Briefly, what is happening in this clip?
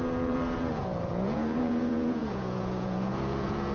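Mercury 50 outboard driving a water-jet nozzle, running hard with a RIB on the plane.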